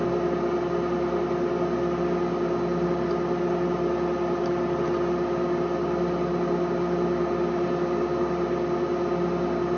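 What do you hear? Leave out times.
Steady room hum made of several fixed tones.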